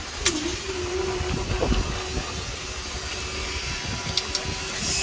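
Level crossing barrier mechanism raising the striped barrier arm: a steady motor hum that starts about half a second in and holds level, with wind rumbling on the microphone. A few sharp clicks come right at the end.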